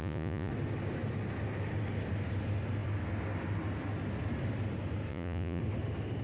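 State Railway of Thailand GE diesel-electric locomotive No. 4011 passing at very close range, its diesel engine running with a loud, steady low hum over the noise of the wheels on the rails, and the first passenger carriage following behind it.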